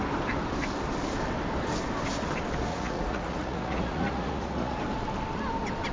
soundscape under railway bridge where Botic stream enters Vltava river